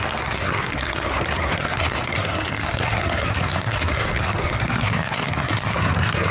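Boeing 737 jet engines running as the airliner rolls down a wet runway: a steady hiss with a faint whine, and a low rumble that grows louder toward the end.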